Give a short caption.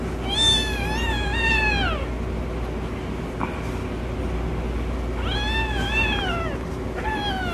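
Devon Rex kitten meowing in protest at being pinned and groomed by an adult cat.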